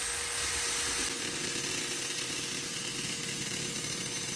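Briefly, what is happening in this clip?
Cordless drill spinning a wooden stick through a blade-fitted dowel-making jig, with a steady motor whine over the rasp of the cutter shaving the wood round.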